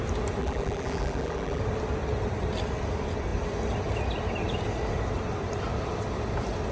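Steady motor hum over a low rumble, with a few faint clicks.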